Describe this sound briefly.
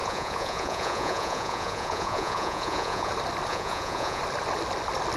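Steady rush of water flowing along a small irrigation channel.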